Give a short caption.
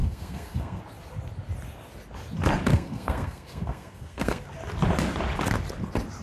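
Boxing gloves landing on gloves and guarding arms in light sparring: a string of irregular sharp thuds, at times two or three in quick succession.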